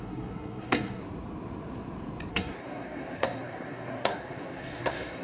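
Fingers tapping on a sheet of paper on a wooden tabletop: about six sharp taps, irregular at first and then coming steadily closer together.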